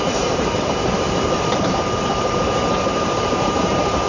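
R32 subway train running at speed, heard from inside the lead car: a steady rumble of wheels on rail with a steady high whine over it.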